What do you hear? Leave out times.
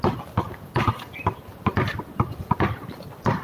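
Basketball dribbled on a concrete court.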